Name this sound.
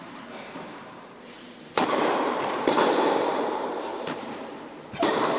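tennis ball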